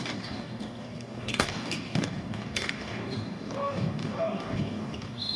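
Ball hockey play: sharp clacks of sticks striking the plastic ball, four or five over a few seconds. A brief high squeal comes near the end.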